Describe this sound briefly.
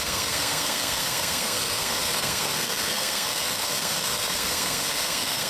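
Small forest stream running and splashing over rocks: a steady rushing hiss.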